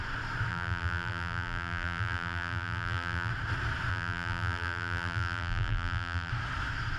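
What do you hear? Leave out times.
Wind buffeting the microphone of a bike-mounted camera on a fast road-bike descent: a steady rush with a deep rumble.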